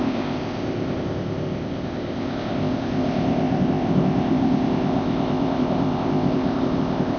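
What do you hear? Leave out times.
Wind buffeting the microphone over open sea noise.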